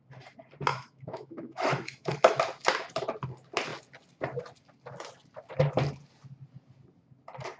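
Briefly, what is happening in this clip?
Hockey card pack wrappers being torn open and crinkled by hand, with cards and cardboard handled: irregular bursts of crinkling and rustling, with a faint steady low hum underneath.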